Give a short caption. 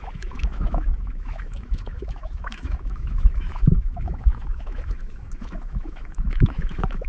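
Water lapping and splashing around a small boat, with scattered knocks and thumps from handling.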